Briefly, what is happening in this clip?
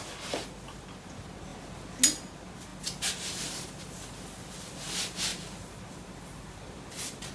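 Rustling and light clicks from hands handling cloth and small items at a baby's cot: short scattered sounds.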